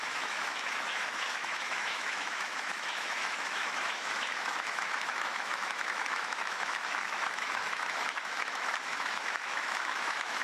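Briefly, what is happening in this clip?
Steady applause from an audience, an even, sustained clatter of many hands clapping.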